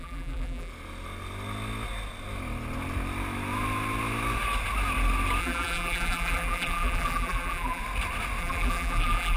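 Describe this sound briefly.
Motorcycle pulling away and accelerating.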